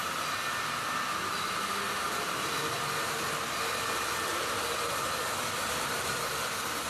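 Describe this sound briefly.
H0-scale model trains running on the layout: a steady whir of small electric motors and wheels on track.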